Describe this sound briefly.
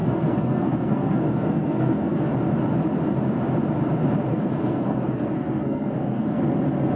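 Steady cabin noise inside a Boeing 737-800 in flight: the low, even roar of its CFM56 turbofan engines and the air rushing past the fuselage, heard from a seat over the wing.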